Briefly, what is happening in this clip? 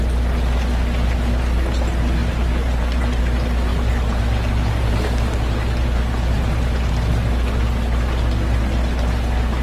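Steady hiss of falling or running water with faint scattered ticks, over a low steady hum.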